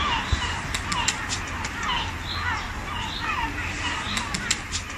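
Birds chirping faintly and repeatedly, each call a short downward chirp, one or two a second, with a few faint sharp clicks about half a second in and again near the end.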